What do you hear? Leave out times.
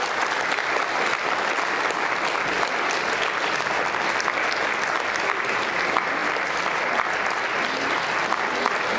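Audience applauding steadily with dense, sustained clapping.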